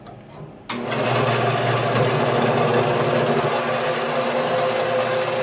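A few faint clicks, then a vertical bandsaw starts about half a second in and runs steadily with a hum, its blade cutting through brass bar stock.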